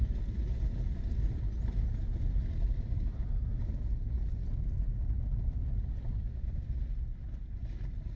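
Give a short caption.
Cab interior of a Ford F-150 pickup pulling away and driving slowly down a gravel driveway.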